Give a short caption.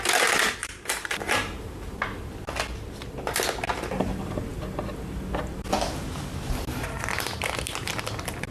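Crinkling and clicking of clear plastic takeaway containers, with burgers being handled and set down on a wooden board.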